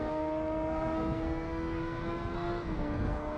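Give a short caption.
Sport motorcycle engine pulling at speed.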